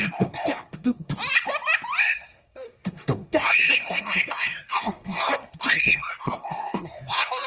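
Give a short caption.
A baby boy laughing hard in high-pitched bursts, one after another, with short pauses for breath between them.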